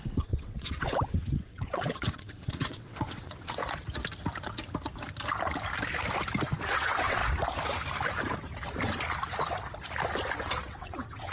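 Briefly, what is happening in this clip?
Shallow muddy water splashing and sloshing as hands grab at fish.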